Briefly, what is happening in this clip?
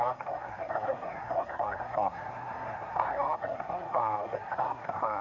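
Tape-recorded telephone call: a man's voice speaking, thin and narrow-sounding as over a phone line, over a steady hiss.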